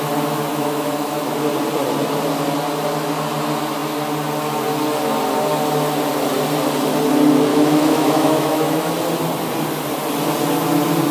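DJI Inspire quadcopter's motors and propellers buzzing steadily as it flies low, the buzz swelling a little about seven seconds in.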